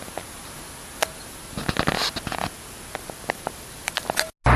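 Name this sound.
road traffic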